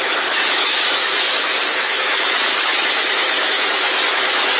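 A small fishing boat's engine running steadily under way, an unbroken loud noise with a faint steady hum in it.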